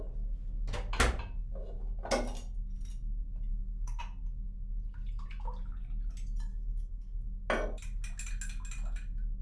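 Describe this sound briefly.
Glass bottle and small drinking glass clinking and knocking together as they are handled, with a dozen or so separate sharp clinks, a few ringing briefly, over a steady low hum.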